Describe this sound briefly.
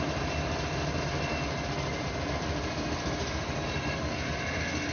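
Front-loading washing machines running a wash, the Miele DeLuxe W432's drum turning with suds in it: a steady motor hum over a noisy wash.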